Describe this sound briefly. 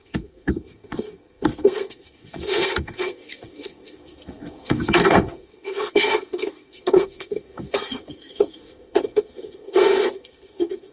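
Wooden drawer panels being handled and knocked together during assembly, with brad nailer shots driving brads into the drawer. Irregular clicks and knocks with a handful of sharper cracks, over a faint steady hum.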